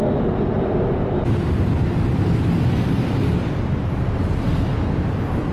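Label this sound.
traffic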